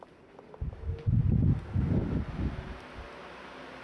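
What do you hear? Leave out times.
A Soleus pedestal house fan is switched on and runs.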